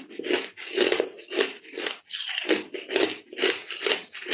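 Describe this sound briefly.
Clear hard ice being crunched and chewed in the mouth: dense, rapid crunching with a couple of short pauses.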